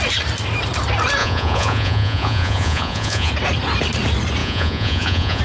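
Short, sharp bird calls scattered irregularly, from a downy nestling in a stick nest, over a steady low rumble.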